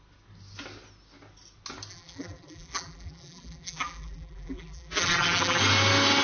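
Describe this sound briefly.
A few light clicks and knocks as the steel jar of an electric mixer grinder is set on its base and the lid pressed down.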